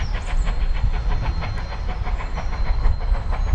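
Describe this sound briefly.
Steam locomotive working hard with a train.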